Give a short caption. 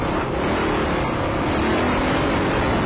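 Dirt bike engine running under way on a trail, its revs rising and falling continuously.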